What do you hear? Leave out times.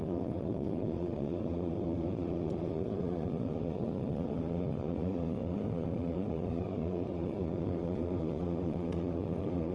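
Propane burner firing into a refractory-lined bucket foundry, a steady roar, while aluminium scrap melts in the crucible.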